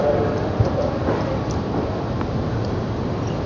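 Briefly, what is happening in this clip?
Tennis doubles rally.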